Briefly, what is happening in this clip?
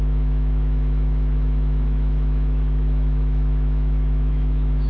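Steady low electrical hum with several even overtones, unchanging throughout.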